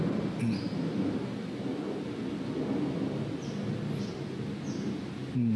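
Steady outdoor background noise during a pause in speech, with several short, faint, high-pitched bird chirps scattered through it.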